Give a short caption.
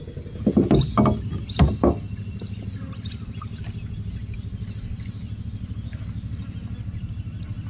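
Gill net being hauled by hand into a wooden fishing boat.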